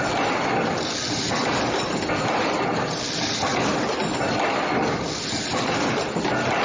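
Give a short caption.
Automatic steel-wire D-ring and hook making machine running, a continuous metallic clatter of its forming tools bending steel wire.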